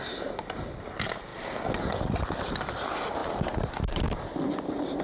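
Ice hockey skate blades scraping and carving on the ice, with scattered sharp clacks of sticks and puck, heard through a camera inside a goalie's mask. A louder scraping burst comes about three and a half seconds in.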